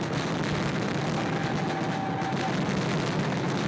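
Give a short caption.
Fireworks finale: a dense, continuous barrage of rapid-fire bangs from many shells bursting at once, loud throughout.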